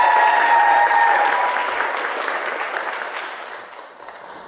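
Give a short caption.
Audience applauding.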